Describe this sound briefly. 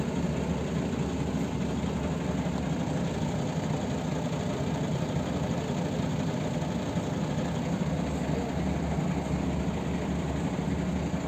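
Mercedes-Benz O305 city bus heard from inside the passenger cabin: its diesel engine running steadily under the cabin's general noise.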